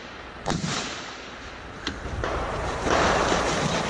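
A single AR-15 rifle shot about 0.5 seconds in, sharp and loud. A small click follows near two seconds, then scraping and rustling of the shooter scrambling up and crawling across the gravel floor.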